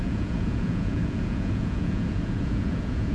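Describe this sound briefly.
Cabin noise of a Boeing 757-232 with Pratt & Whitney PW2037 engines on landing, heard inside the cabin: a steady rush of airflow and engine noise.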